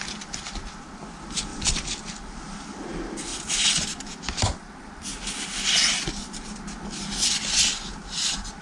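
Cardboard football trading cards being flipped through by hand, each card sliding across the stack with a soft swish, about four times, with one sharp click a little under four and a half seconds in.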